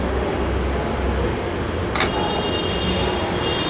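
Canon DSLR shutter closing with a single short click about two seconds in, ending an 8-second exposure, over a low steady background hum. Faint steady high tones follow the click.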